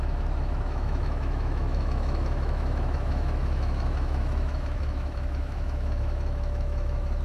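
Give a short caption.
Caterpillar 3126 inline-six diesel in a Freightliner FL70 truck idling steadily with a deep, even hum.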